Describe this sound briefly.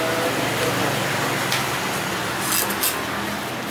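Cleaver chopping snakehead fish fillets on a round wooden chopping block: sharp knocks of the blade striking the wood at irregular intervals.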